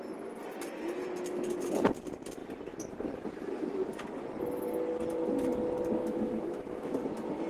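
Handling of sheet-metal grill panels and loose screws: small clicks and rattles, with one sharp knock a little over one and a half seconds in. From about halfway, a steady hum of several held tones runs underneath.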